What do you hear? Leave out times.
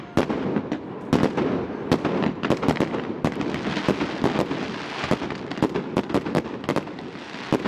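Fireworks display.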